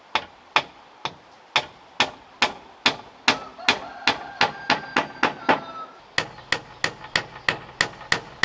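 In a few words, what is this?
hammer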